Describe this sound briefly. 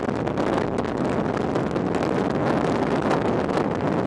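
Freefall wind rushing over a helmet-mounted camera's microphone.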